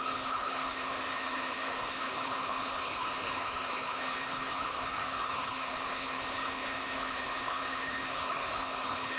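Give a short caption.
Handheld hair dryer running steadily and blowing hot air, with a steady motor hum under the constant rush of air.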